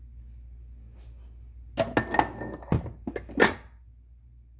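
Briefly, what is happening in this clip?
Drinking cups clinking and knocking against one another on a cupboard shelf as one is picked out.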